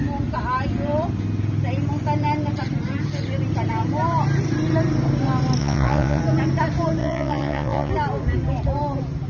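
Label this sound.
car engine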